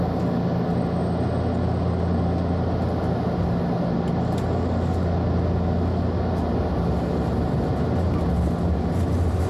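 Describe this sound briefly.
Steady electrical hum and drone inside a JR Kyushu 883 series express car standing at a station, with a constant low hum and an overtone an octave above it.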